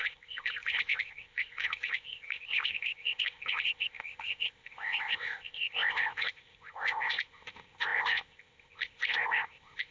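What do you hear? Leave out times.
Female common quail calling.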